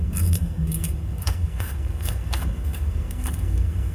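Light, uneven clicks and ticks of a Parker 61 fountain pen being turned and handled in the fingers, about ten in all, over a low steady hum.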